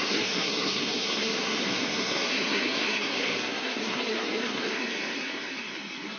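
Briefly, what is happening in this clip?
Coaches of a locomotive-hauled passenger train rolling past close at speed, a steady rush of wheels on rails.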